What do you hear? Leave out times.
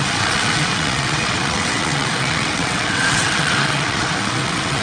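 Steady low rumbling background noise, with a couple of faint short clicks.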